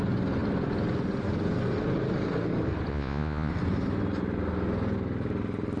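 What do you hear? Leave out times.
Petrol dispenser pumping fuel through the nozzle into a motorcycle's fuel tank.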